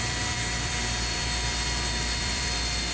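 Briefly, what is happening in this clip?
Alternator test bench spinning a CS130-style alternator at high speed while it is loaded to its peak output of about 185 amps. It makes a steady whine of several pitches over a rush of fan air and a low hum.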